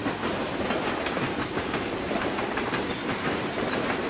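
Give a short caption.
Loaded coal cars of a freight train rumbling steadily past on the rails.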